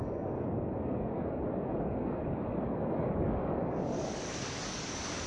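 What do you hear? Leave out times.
Whitewater rapids rushing loudly around a kayak at close range, with water and wind noise on the microphone.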